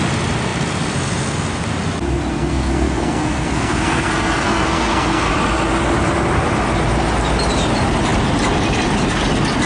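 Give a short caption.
Heavy road traffic passing close by: loaded trucks and motorcycles with their engines running and tyres on the road.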